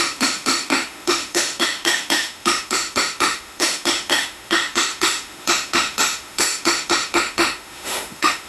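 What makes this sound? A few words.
hammer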